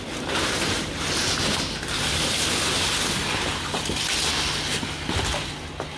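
Moringa leaves being rustled and snapped off their stalks by hand while the greens are sorted, with scattered sharp clicks, the sharpest about four seconds in, over a faint steady low hum.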